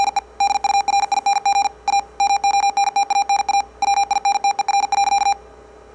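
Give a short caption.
Morse code text at 50 words per minute played through a speaker as a square-wave tone: a very fast stream of dots and dashes on one steady pitch, with short gaps between words.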